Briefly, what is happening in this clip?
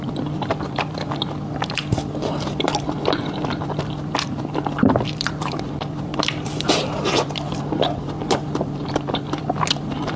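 Close-miked biting and chewing of pink-coated ice cream bars, the hard coating crackling and crunching in many small snaps.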